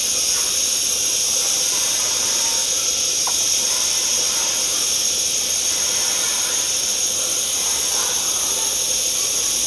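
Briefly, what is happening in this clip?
Steady high-pitched insect chorus that runs on without a break, with a faint steady lower hum underneath.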